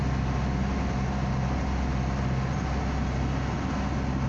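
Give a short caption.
Water taxi's engine running steadily under way: a constant low hum with an even hiss over it.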